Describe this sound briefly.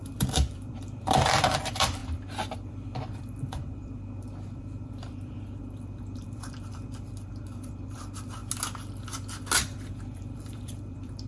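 Kitchen knife cutting a whole raw chicken into quarters on a plastic cutting board.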